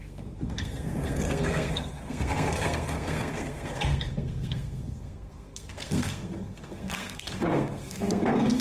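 Rustling and clicking handling noise close to the microphone, ending in a run of knocks and clicks as an acoustic guitar is picked up and moved.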